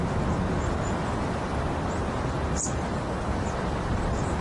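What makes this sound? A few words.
outdoor ambience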